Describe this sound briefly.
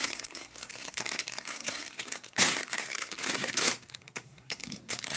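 Thin plastic bag crinkling and rustling as hands pull a new washing-machine gearbox out of its wrapping.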